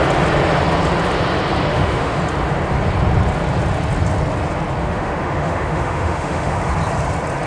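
Airbus A320's CFM56 jet engines running as the airliner rolls along the runway after landing, a steady rumble and hiss. The sound gradually fades and loses its hiss as the aircraft moves away.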